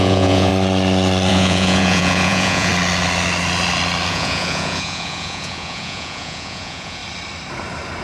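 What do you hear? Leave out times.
Twin-engine turboprop passing low overhead on approach.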